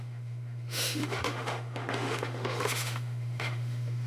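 Plastic Beyblade ripcords being picked up and handled: short scraping and rustling noises with a few light clicks, over a steady low hum.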